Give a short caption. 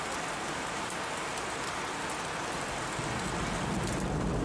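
Steady rain.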